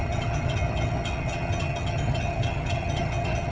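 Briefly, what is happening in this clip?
Union Pacific diesel locomotives running as they move slowly with a lumber flatcar during switching: a steady deep engine rumble.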